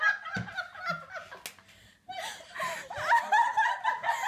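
A group of people laughing and giggling together. The laughter breaks off briefly about two seconds in, then comes back louder.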